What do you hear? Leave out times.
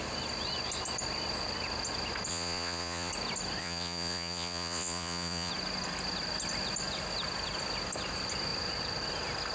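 Rural outdoor ambience: a steady, high insect drone with many short, high bird chirps and quick whistled calls scattered throughout, over a low steady rumble.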